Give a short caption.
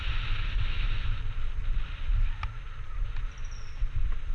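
Mountain bike ridden fast along a singletrack covered in dry leaves, heard from a camera on the bike or rider: tyres hissing through the leaves in stretches, the bike knocking and rattling over bumps, and low wind buffeting the microphone.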